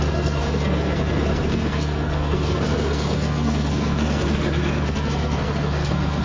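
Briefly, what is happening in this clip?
Kubota BX23S compact tractor's three-cylinder diesel engine running steadily under load while it pulls a 60-inch Dirt Dog land plane, with the plane's steel blades scraping and churning gravel and dirt.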